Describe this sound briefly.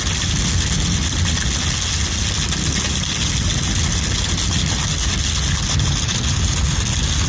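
Heavy rain falling steadily onto flooded ground and standing water, an even hiss with a low rumble underneath and no break.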